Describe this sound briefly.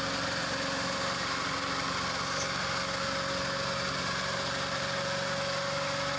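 Engine of a Ford Canadian Military Pattern log truck running steadily under load as it climbs a dirt track, its note unchanging, with a steady high tone over it.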